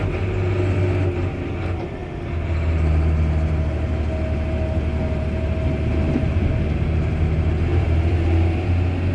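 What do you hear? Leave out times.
Farm tractor engine running steadily under way, heard from the cab.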